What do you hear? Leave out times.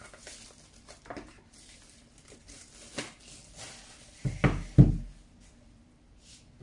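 Plastic shrink wrap being torn and peeled off a cardboard album box, crackling and crinkling in irregular bursts.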